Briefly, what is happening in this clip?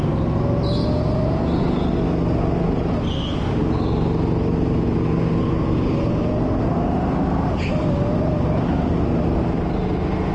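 Racing kart's engine running under a driver's onboard camera, its note rising and falling with throttle through the corners.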